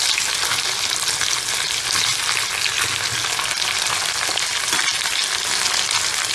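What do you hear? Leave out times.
Chicken lollipop pieces shallow-frying in hot oil in a kadai: a steady sizzling hiss with a few sharp clicks.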